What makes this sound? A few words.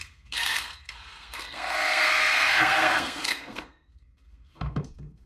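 power drill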